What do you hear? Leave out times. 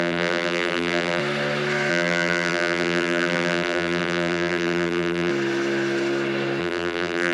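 2022 Mondial Turismo 80cc scooter engine under way.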